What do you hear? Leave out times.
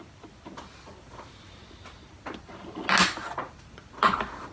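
Wooden Jenga blocks clicking and tapping as a block is worked loose from the tower.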